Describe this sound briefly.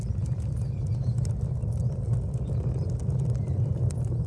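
A steady low rumble with scattered light ticks and scrapes as a stick stirs the ash and embers at the bottom of a clay tandoor.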